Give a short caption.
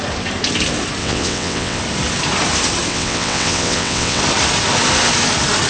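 Sand being poured into an empty reef aquarium: a steady pattering hiss of falling grains.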